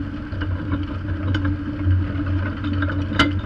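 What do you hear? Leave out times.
Massey Ferguson 7485 tractor's diesel engine running steadily under ploughing load, heard from the Lemken furrow press trailing behind the plough.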